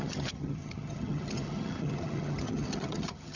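VW Polo 1.2 TDI three-cylinder diesel engine idling, heard from inside the cabin as a steady low rumble. A few short clicks and knocks come about half a second in and again near the end.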